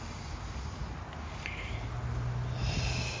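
A person breathing out hard through the nose, close to the microphone, for about the last second, over a steady low hum.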